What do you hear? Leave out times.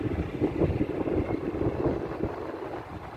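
Road traffic noise with wind buffeting the microphone, as heard while moving along a busy city street.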